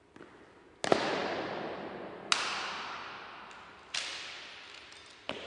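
Ceremonial drill on a marble floor: boot stamps and a rifle being grounded as two soldiers halt and come to attention. There is a fainter knock, then four sharp cracks about a second and a half apart, each ringing out in a long echo through the stone hall.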